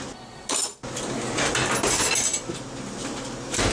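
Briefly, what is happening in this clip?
Metal cutlery (forks and spoons) clinking and rattling in several separate bursts, like cutlery being handled in a drawer and dropped into a dishwasher basket.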